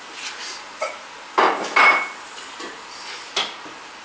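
A few clattering knocks of metal dog food bowls being handled while breakfast is readied, the loudest about two seconds in with a short metallic ring.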